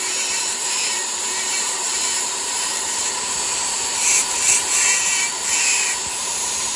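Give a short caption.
High-speed rotary tool with a small grinding bit shaping walrus ivory: a steady motor whine under a rasping grind that swells and fades as the bit is pressed into the ivory and eased off.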